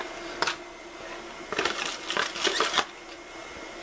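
Paper and cardboard rustling with light clicks and knocks as a paper guide is handled and a coiled USB cable is taken out of a cardboard box: a brief rustle about half a second in, then a longer stretch of handling noise in the middle.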